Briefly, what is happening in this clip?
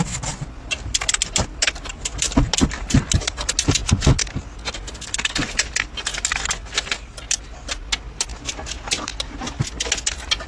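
Ratchet and torque-wrench ratchet clicking while the cylinder head bolts of a VW 1.4 TSI engine are run down and tightened to their first torque stage, in irregular runs of rapid metallic clicks.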